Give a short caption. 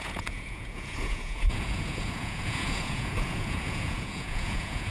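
Rushing water and wind noise on an action camera riding with a kiteboard as it planes across choppy water, with occasional sharp knocks as the board hits chop.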